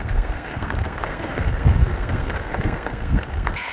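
Bicycle rolling along a loose gravel road: tyres crackling over the stones with many small clicks, under a low rumble of wind on the microphone. It cuts off suddenly near the end.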